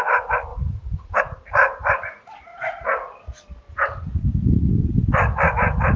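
A dog barking in quick runs of three or four barks, three times, with a few single barks between. A steady low rumble runs underneath in the second half.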